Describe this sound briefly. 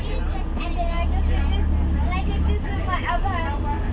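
Inside a moving Alexander Dennis Enviro400 MMC double-decker with BAE Systems hybrid drive: a steady low hum from the drivetrain, with indistinct voices of passengers talking over it.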